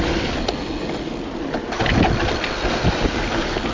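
Gravel bike rolling fast downhill on dirt singletrack: knobby tyres on hard-packed dirt with a steady rush of wind noise, and frequent small knocks and rattles from the bike as it goes over bumps.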